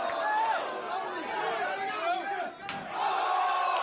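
Crowd of wrestling fans shouting over one another at close range, with a single sharp clap just before three seconds and a drawn-out collective shout near the end.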